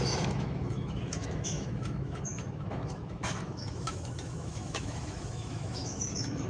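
Cheap aluminium tripod being handled and unfolded, its plastic head and legs giving a few sharp clicks, mostly in the second half. Underneath is a steady low hum.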